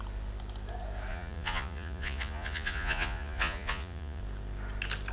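Typing on a computer keyboard: irregular keystrokes in short runs, over a steady low hum.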